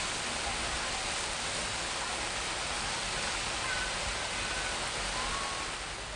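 Heavy rain pouring down, a steady dense hiss that eases slightly near the end.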